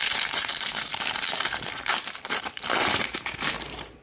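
Foil trading card pack wrapper crinkling and tearing as it is ripped open and peeled off the stack of cards. The dense crackling dies away about three and a half seconds in.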